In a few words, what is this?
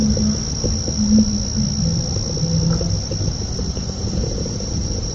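cricket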